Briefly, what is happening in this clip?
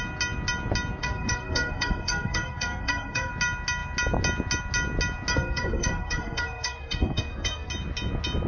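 RACO mechanical railroad crossing bell ringing continuously with rapid, even strikes, the warning that a train is approaching.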